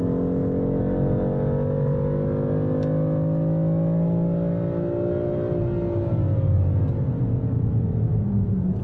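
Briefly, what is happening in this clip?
BMW engine heard from inside the cabin on a fast lap of a race circuit.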